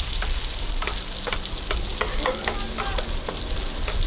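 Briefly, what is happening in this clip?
Fried rice sizzling on a flat griddle while two spatulas scrape, chop and push it together, with many sharp taps of the spatulas against the griddle surface over the steady sizzle.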